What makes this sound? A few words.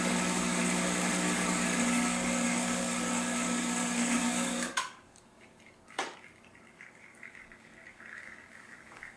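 espresso machine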